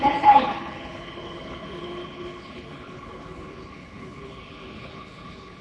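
Railway station platform ambience: the tail of a public-address announcement in the first second, then a steady hum with a few faint held tones.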